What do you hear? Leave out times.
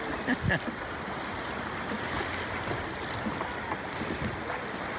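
Steady rush of river whitewater rapids churning around an inflatable raft.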